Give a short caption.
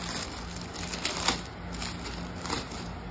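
Clear plastic packaging crinkling and crackling as hands handle and unwrap a plastic-wrapped binder and a pack of paper refills, in irregular sharp crackles over a steady low hum.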